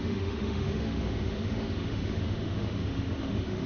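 The Ferrari 275 GTB/4's four-cam V12 running at low revs as the car rolls slowly past, a steady, even exhaust note.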